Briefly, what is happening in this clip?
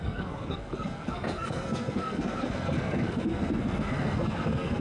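Merseyrail Class 777 electric multiple unit running into the station past the platform.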